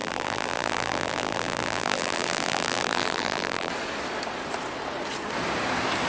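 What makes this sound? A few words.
traffic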